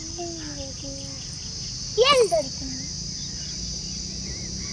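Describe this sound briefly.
Steady high-pitched chirring of insects.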